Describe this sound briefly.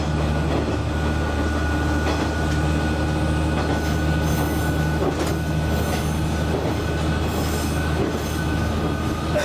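Diesel railcar running along single track: a steady engine hum under a high, steady whine, with scattered clicks from the wheels over the rails.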